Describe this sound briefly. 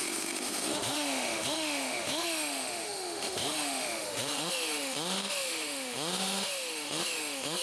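Stihl 036 (MS 360) two-stroke chainsaw running steadily.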